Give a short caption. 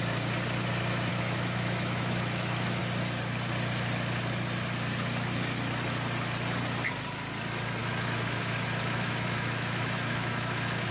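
Tecumseh 5 hp single-cylinder four-stroke engine on a Craftsman 524 two-stage snowblower running steadily.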